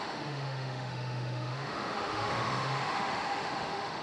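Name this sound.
car engine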